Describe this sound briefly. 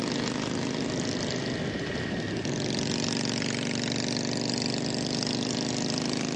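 2012 Yamaha YZF-R1's inline-four engine under way, its pitch climbing as it accelerates and dropping back several times as it shifts or comes off the throttle.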